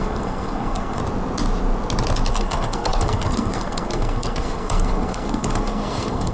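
Typing on a computer keyboard: a run of irregular key clicks, with one louder keystroke a little past the middle.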